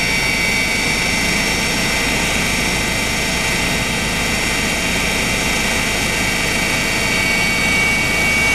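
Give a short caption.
Helicopter in flight heard from aboard: a steady engine and rotor drone with a high, steady whine on top.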